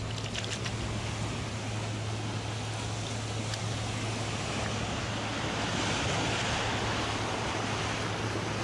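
Sea waves washing against the shore, with one wave surging more strongly about five and a half seconds in. Wind is on the microphone, with a steady low hum underneath.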